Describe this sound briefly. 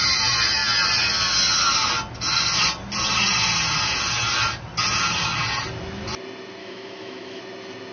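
A handheld power grinder grinding thick burrs off the metal housing of a multi-nozzle gas wok burner.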